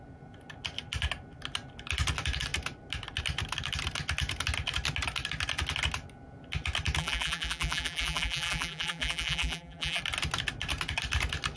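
Typing test on a HyperX Alloy Origins 60 mechanical keyboard with HyperX Red linear switches: a few scattered key presses at first, then fast, steady runs of key clacks with two short pauses.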